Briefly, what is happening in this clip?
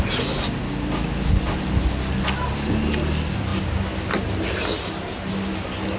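Scraping and rubbing with scattered light clicks, the sounds of eating with a spoon and fork from a plate.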